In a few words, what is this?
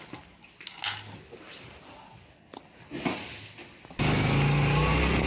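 motorcycle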